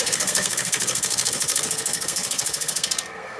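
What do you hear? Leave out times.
Turning tool cutting a spinning carrot wood bowl blank on a wood lathe: a steady, noisy cut over the lathe's running hum, broken by several brief pauses as the tool lifts off.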